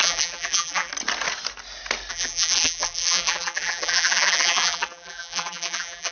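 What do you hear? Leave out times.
Hot Wheels blister packs being ripped open by hand: the stiff plastic blisters crinkling and crackling and the cardboard backing cards tearing, with many sharp snaps and clicks.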